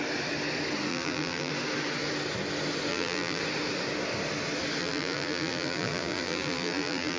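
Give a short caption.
Palm date paste grinding machine running steadily with a constant motor hum and whir.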